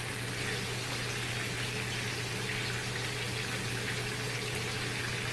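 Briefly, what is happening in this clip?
Chicken leg pieces shallow-frying in oil in a pan, a steady sizzle with a few faint crackles, over a low steady hum.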